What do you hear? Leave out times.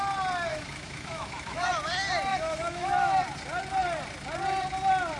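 4x4 SUV engine running low and steady as the vehicle crawls through mud.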